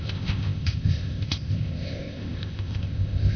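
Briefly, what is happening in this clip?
Dodge pickup's HEMI V8 engine working as the 4x4 truck crawls over log timbers.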